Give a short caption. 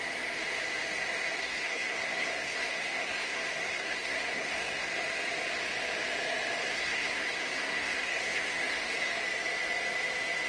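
Steady whooshing hum of an electric blower appliance, with a thin, steady motor whine on top.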